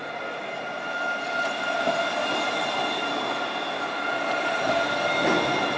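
Alstom Citadis tram passing close by: a steady high whine over the rumble of steel wheels on rail, growing louder about a second in.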